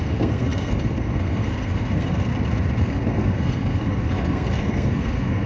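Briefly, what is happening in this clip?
Steady low road and engine rumble heard from inside a moving car's cabin, with a faint high tone running through it.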